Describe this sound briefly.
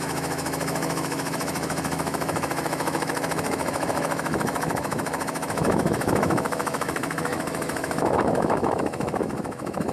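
Light two-bladed helicopter running on the ground with its rotor turning, a steady drone of engine and rotor before takeoff.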